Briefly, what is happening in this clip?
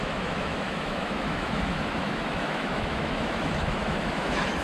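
Steady rushing of a shallow mountain river running over rocks and riffles.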